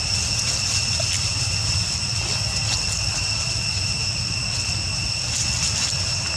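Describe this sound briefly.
Steady outdoor ambience: a continuous high-pitched drone over a low rumble.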